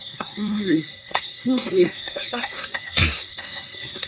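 People talking over a steady background chorus of crickets.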